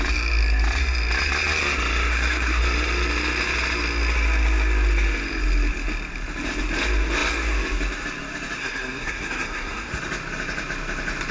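Two-stroke motorcycle engine running while the bike is ridden, with a low wind rumble on the microphone. The rumble dies away about seven and a half seconds in and the sound grows quieter.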